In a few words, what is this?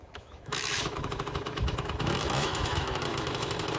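motorcycle engine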